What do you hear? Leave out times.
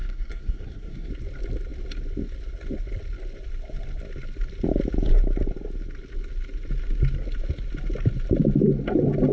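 Muffled underwater sound picked up through a camera's waterproof housing.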